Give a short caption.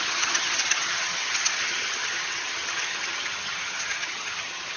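Model train (JR Kyushu 813 series electric unit) running on plastic elevated track: a steady hiss of wheels and motor with light clicking as the wheels cross the track joints. The sound fades as the train runs away out of view.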